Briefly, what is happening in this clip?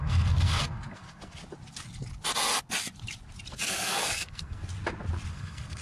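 Irregular rubbing, scraping and light clicks of a paper towel wiping spilt transmission fluid off a gearbox casing.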